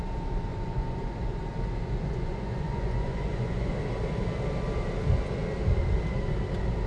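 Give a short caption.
Vickers VC10's four Rolls-Royce Conway engines running while the aircraft taxis.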